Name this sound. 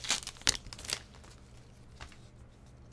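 card pack wrapper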